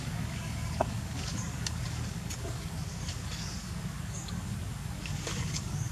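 Steady low outdoor rumble with scattered short, high chirps and ticks, and one sharp click about a second in.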